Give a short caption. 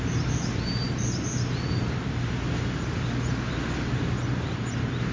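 Steady low drone of a boat engine running.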